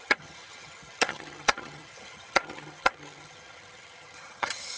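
Meat cleaver chopping raw duck on a thick wooden chopping block. Five sharp chops come half a second to a second apart over the first three seconds, then a pause and a couple more knocks near the end.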